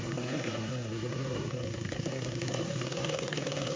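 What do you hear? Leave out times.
Yamaha Jupiter Z single-cylinder four-stroke engine, bored up to 200cc, running loud through an open racing exhaust.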